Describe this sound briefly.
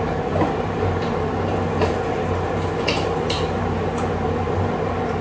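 A steady mechanical hum from a running kitchen appliance.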